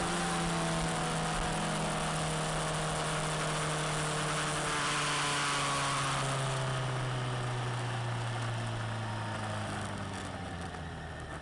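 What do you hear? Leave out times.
Motorcycle engine heard onboard at speed over heavy rushing wind noise.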